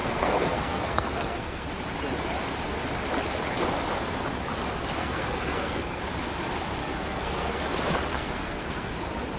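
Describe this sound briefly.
Waves breaking and washing against a stone breakwater, with wind rumbling on the microphone.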